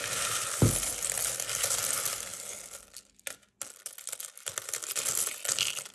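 A pile of loose sewing buttons being stirred by hand: a dense, continuous clatter of buttons clicking against each other, with a soft thump about half a second in. It then thins to sparser separate clicks as a handful is scooped up and let fall back, and stops shortly before the end.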